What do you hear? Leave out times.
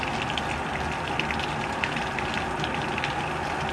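Steady hurricane rain falling on lawns, pavement and standing floodwater, a dense hiss of many small drop ticks.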